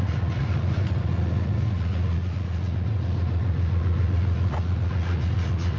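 Freight train of open-top hopper cars rolling past at close range: a steady rumble and clatter of steel wheels on the rails, with a single sharp click about four and a half seconds in.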